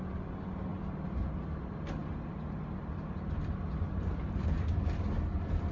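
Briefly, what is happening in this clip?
Tiffin gas motorhome on a Ford V10 chassis driving, heard from inside the cab.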